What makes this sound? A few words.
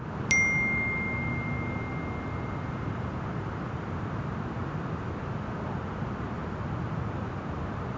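notification chime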